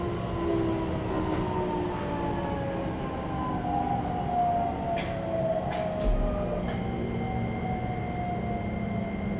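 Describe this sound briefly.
Keikyu New 1000 series electric train running, heard inside the passenger car: the whine of its Toyo IGBT-VVVF inverter and traction motors over the rumble of wheels on rail.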